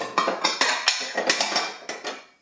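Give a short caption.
Ceramic dinner plates and bowls clattering and clinking against each other as they are lifted from stacks and set down again, in repeated short bursts with brief pauses.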